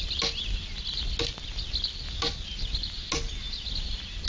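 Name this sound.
axe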